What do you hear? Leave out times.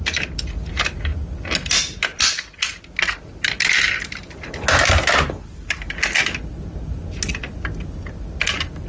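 Fingernails and fingers handling small diecast metal model cars: a scattered run of sharp clicks and taps.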